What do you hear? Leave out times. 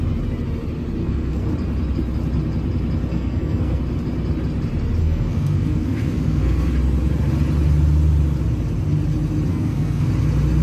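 Inside a NefAZ 5299 city bus under way.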